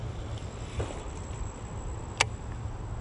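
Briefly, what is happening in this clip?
Wind rumbling on the microphone.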